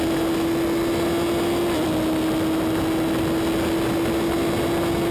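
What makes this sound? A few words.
race car engine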